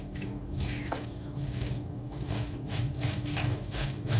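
Kitchen knife slicing a sweet pepper held in the hand, a string of soft, irregular cuts with pieces dropping into a steel bowl, over a low steady hum.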